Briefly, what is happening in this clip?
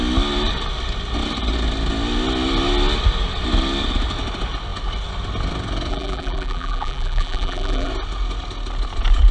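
Dirt bike engine under way on a rough trail, its pitch rising and falling again and again as the throttle is opened and closed, with clatter from the bike over the bumps.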